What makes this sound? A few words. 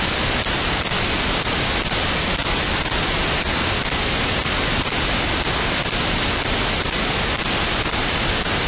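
mouse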